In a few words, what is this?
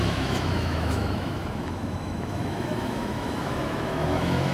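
passing vehicle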